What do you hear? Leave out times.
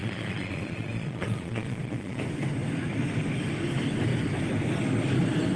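Tail end of a passenger train rolling past at close range: a steady low rumble of the coaches and a boxcar.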